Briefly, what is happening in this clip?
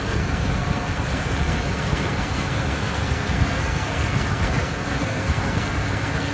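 Empty coal hopper cars of a freight train rolling slowly past: a steady rumble of steel wheels on rail.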